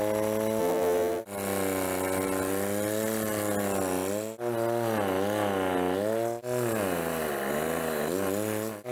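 Small 12 V DC-motor rotary vane air-horn compressor running in about five bursts of a couple of seconds each, a loud buzzing drone whose pitch wavers and sags before a last steadier run. It is still not running perfectly: the bench supply's current limit cuts its voltage to about 6 V.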